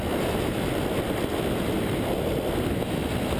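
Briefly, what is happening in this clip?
Falcon XP ultralight's engine and propeller droning steadily in flight, with wind rushing over the microphone.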